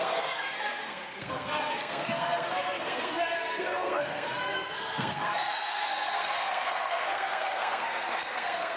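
Volleyball rally in a gymnasium: the ball struck and hitting the floor in sharp knocks, with players and spectators shouting throughout, all echoing in the hall.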